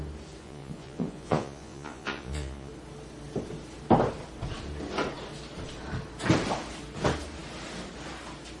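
Scattered knocks and clicks of someone handling a TV cabinet and disc player, followed by footsteps across a wooden floor and settling onto a sofa.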